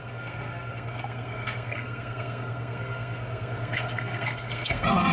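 A person drinking water from a large plastic jug: quiet sips and swallows with a few faint clicks, over a faint steady low hum. A brief louder sound comes near the end.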